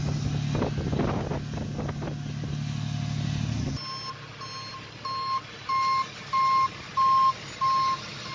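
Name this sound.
reversing alarm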